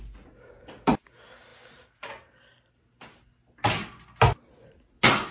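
A small ball thrown at a mini wall-mounted basketball hoop, knocking against the wall and backboard: several sharp knocks a second or so apart, the loudest about five seconds in.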